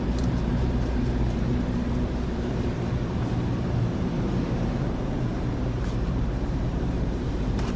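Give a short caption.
Steady low hum of a shop's open refrigerated display cases, running without a break.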